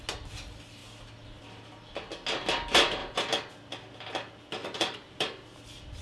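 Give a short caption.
Clicks, taps and knocks of a PC case's panels and parts being handled and fitted back into place, a run of small sharp sounds through the whole stretch, with a low rumble coming and going underneath.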